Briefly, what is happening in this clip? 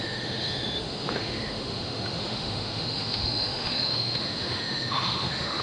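Insects trilling steadily in a high pitch.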